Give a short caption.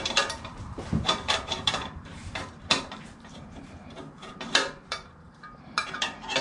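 Irregular metallic clinks and taps, some ringing briefly: a brass conduit bush and a bush tool being worked into a threaded connection on a metal electrical back box, a little at a time.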